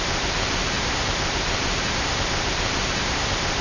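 Loud, steady static hiss like a dead TV channel, a noise effect under a 'technical difficulties' card that signals a broken transmission.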